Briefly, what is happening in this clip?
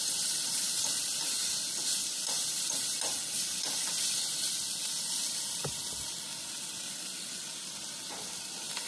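Chicken thighs and smoked sausage sizzling in a frying pan on a camp stove.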